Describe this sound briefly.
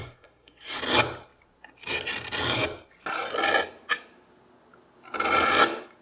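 Hand carving gouge cutting the walnut seat stroke by stroke, each cut a short scraping rasp through the wood that lifts a curled shaving.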